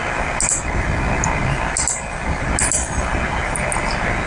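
Computer mouse button clicks, about five crisp double ticks (press and release) spaced roughly a second apart, over a steady faint hiss.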